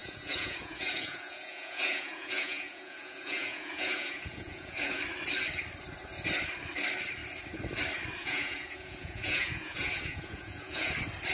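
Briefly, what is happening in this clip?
Steam locomotive working.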